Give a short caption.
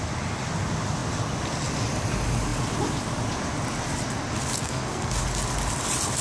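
Steady low rumble of vehicle engines and road traffic, with no distinct events.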